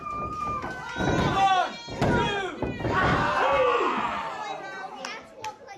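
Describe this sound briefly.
Wrestling ring impacts.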